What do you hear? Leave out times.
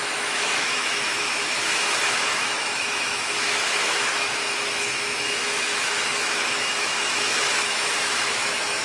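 Bubble machine's fan motor running with a steady whir.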